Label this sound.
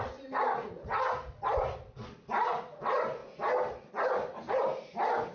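dog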